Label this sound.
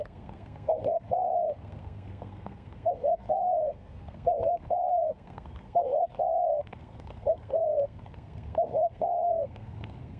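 dove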